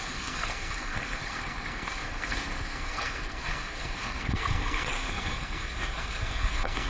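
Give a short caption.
Sea water rushing and splashing around a kayak riding small surf, heard from just above the waterline.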